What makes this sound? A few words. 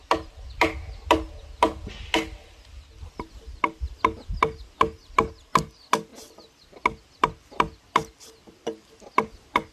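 bamboo chopping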